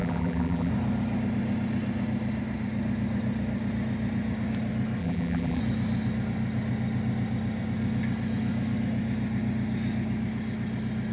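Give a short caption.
Alfa Romeo 4C Spider's 1750 turbocharged four-cylinder engine idling steadily.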